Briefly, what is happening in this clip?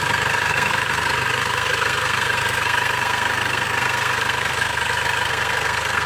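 Mahindra Xylo's diesel engine idling steadily.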